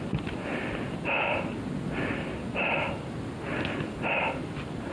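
A hiker breathing heavily, three deep breaths about a second and a half apart, winded from the steep mountain climb.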